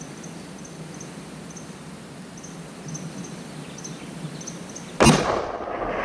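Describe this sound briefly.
A single shot from a Ruger American Predator rifle in 6.5 Creedmoor fitted with a muzzle brake.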